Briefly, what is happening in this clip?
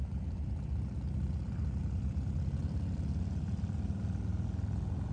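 Harley-Davidson Road King's V-twin engine running steadily under way, with wind rush and other motorcycles riding close ahead, plus a couple of brief sharp noises.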